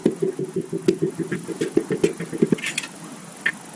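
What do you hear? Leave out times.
Rapid light taps of a hammer handle on a piston crown, driving the piston and its rings down into the cylinder bore of a 350 V8 short block.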